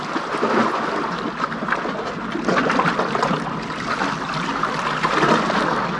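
Small waves lapping and splashing against shoreline rocks: a steady wash of water with many small splashes, a little louder about two and a half seconds in.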